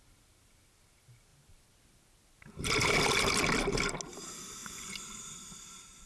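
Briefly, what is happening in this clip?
Scuba diver breathing underwater through a regulator.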